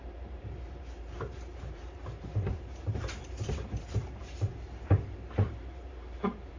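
Knife cutting a loaf of Italian bread into cubes on a board: about a dozen irregular soft knocks, roughly two a second, starting about a second in.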